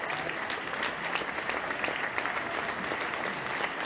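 Large audience applauding steadily: a dense, even patter of many hands clapping.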